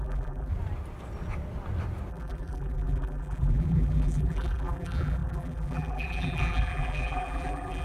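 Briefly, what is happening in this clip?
Steady low rumble of wind buffeting the microphone.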